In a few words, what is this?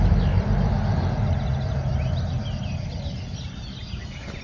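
birds, vehicle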